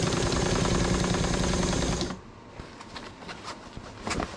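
1969 electric sewing machine running at speed, the needle stitching through cushion fabric in a fast even rhythm with a steady motor hum, then stopping abruptly a little over two seconds in. Afterwards there are only a few light clicks and rustles as the fabric is moved.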